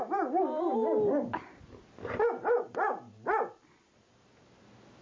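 English Springer Spaniel giving a long howling "baroo" whose pitch wavers up and down, then four short barks about two seconds in.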